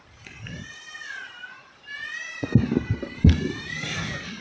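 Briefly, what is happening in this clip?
A microphone on its stand being handled and adjusted: two sharp knocks.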